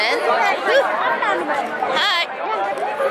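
People's voices talking over one another, with crowd chatter around them.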